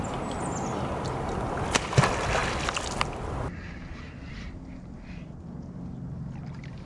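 Water sloshing and lapping, with a few sharp clicks between about one and a half and three seconds in; then, after a sudden drop in level, fainter water lapping against an inflatable kayak's hull.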